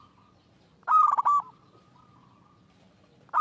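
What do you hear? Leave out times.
Local zebra dove (perkutut) singing.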